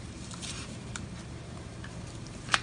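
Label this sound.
pouring glue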